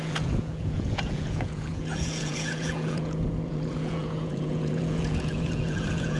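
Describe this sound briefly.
Motorboat engine running steadily as a boat passes on the water, over wind on the microphone.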